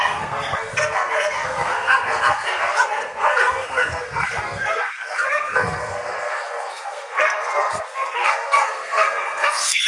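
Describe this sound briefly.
Many dogs barking and yipping at once in a dense, unbroken chorus of overlapping barks.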